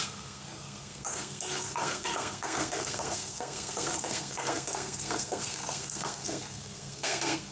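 A spoon stirring and scraping fried peanuts, roasted gram, cashews and curry leaves round a stainless steel kadai, the nuts rattling against the metal while the oil sizzles. The stirring starts about one and a half seconds in, with one louder scrape near the end.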